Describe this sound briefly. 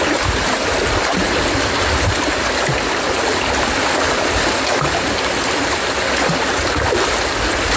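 Rain-swollen stream water rushing steadily through a beaver dam.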